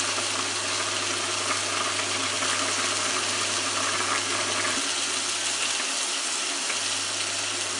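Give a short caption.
Food sizzling as it fries in a hot pan, a dense crackling hiss that drops and rises abruptly several times, with a few sharp clicks.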